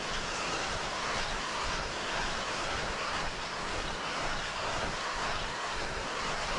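Waves washing onto a sandy beach, with wind buffeting the microphone; the rushing noise swells and fades about twice a second.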